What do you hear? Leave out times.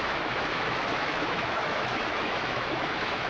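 Steady rushing of running water, even and unbroken.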